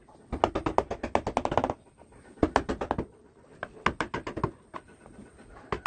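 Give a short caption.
Carving gouge and flat chisel pushed by hand into a wooden board, making repeated short scraping cuts.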